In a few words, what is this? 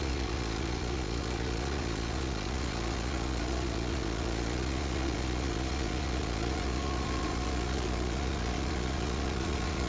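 sawmill engine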